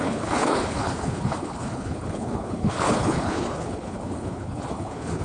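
Wind buffeting the microphone over sea waves washing, with two louder surges, one just under half a second in and one about two and a half seconds in.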